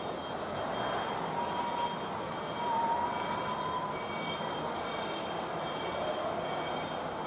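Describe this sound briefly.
Insects, crickets among them, trilling steadily in high-pitched tones over a low, even background noise.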